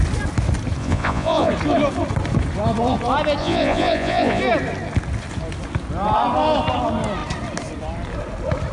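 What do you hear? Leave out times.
Footballers running and playing the ball on a grass pitch.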